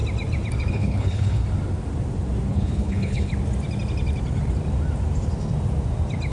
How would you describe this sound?
Soundscapes > Nature
Recorded backyard ambience using my iPhone 11, edited in Ableton. Birdsongs from Southern Central Ontario.